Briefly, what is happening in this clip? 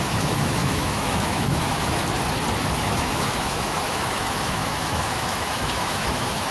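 Heavy rain falling steadily onto a concrete rooftop and its surroundings, an even hiss of rain throughout.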